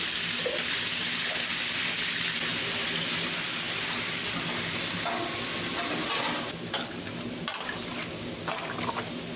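Food frying and sizzling in a hot pan over a steady low hum. About halfway through, the sizzle thins and a series of sharp clicks and knocks follows, like utensils working the pan.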